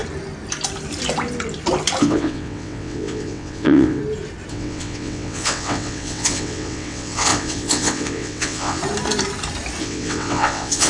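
Water poured onto dry sugar in a nonstick pan, then stirred with a silicone spatula to start a sugar syrup, with light taps of the spatula against the pan. One sharp knock a little before halfway is the loudest sound.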